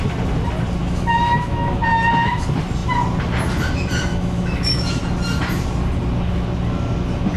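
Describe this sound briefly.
Taiwan Railway EMU500 electric multiple unit running at speed, heard from inside the passenger car: a steady low rumble of wheels on track and running gear, with occasional brief high-pitched squeaks and ticks on top.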